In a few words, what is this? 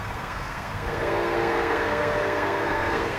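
train horn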